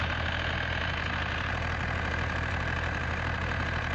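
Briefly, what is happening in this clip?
A 16 kVA diesel generator's engine running steadily.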